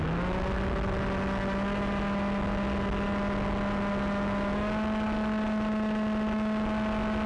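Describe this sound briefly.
AXN Floater Jet RC plane's electric motor and propeller, heard from the onboard camera in flight.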